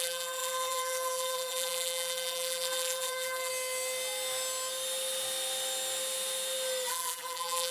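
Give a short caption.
Wood router spindle on a homemade CNC machine running at high speed with a steady whine while its bit V-carves letters into a wooden sign. The pitch dips briefly a few times as the cut loads the motor.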